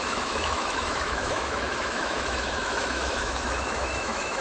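Small stream running steadily over a rocky riffle, a continuous rush of water with a low rumble beneath it. A few faint, short high chirps come near the end.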